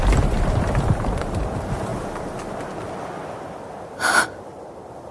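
The deep rumble of a huge explosion dying away steadily over several seconds. A short gasp comes near the end.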